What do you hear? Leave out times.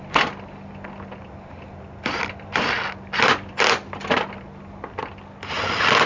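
Makita cordless impact driver hammering in a dozen or so short bursts, some longer than others, as it runs down and snugs the bolts fastening a plastic fan to its viscous clutch hub.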